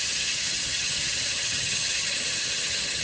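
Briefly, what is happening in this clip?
Plasma cutter hissing as it cuts into the steel casing of a fridge compressor.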